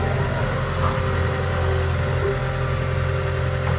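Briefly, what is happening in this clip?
Liebherr A 914 Compact wheeled excavator's diesel engine running steadily under a constant low hum.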